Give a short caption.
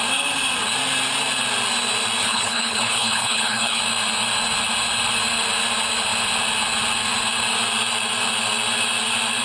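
The six brushless motors and propellers of a DJI F550 Flame Wheel hexacopter running in flight, heard loud and close from a camera mounted on the frame. The pitch holds steady.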